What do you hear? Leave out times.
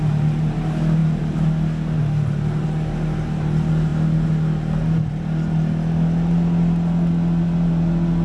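Side-by-side UTV engine running steadily at low revs, close to the microphone.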